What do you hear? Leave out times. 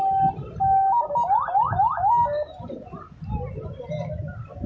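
Several vehicle sirens sounding at once, as from the escort of an official convoy.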